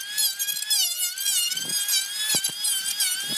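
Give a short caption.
Electric hand planer running, a high motor whine that keeps dipping and recovering in pitch as the blades bite into the wooden boards.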